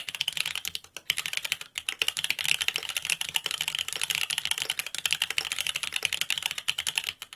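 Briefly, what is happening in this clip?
Fast, continuous typing on a Mont Cervin custom mechanical keyboard fitted with Cherry linear switches (Wyse Black stems in Hyperglide Black housings, 70 g springs) on a carbon fiber plate, with unlubed stems and no case dampening. A dense stream of key clacks, broken by a few short pauses.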